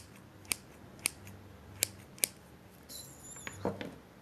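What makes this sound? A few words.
scissors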